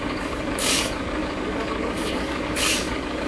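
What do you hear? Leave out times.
Dump truck's diesel engine running steadily.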